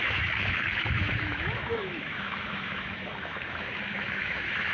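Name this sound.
running water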